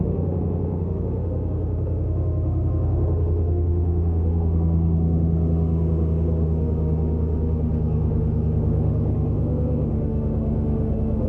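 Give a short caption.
A 2020 Ram 1500's 5.7-litre Hemi V8 idling just after a cold start, heard at the exhaust with the mid muffler and resonator deleted, so the exhaust note is loud and rumbling.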